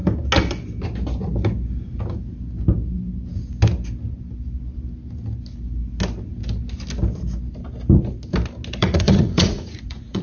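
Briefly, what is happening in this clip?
Hard plastic playset pieces being handled and snapped together: irregular clicks, knocks and snaps.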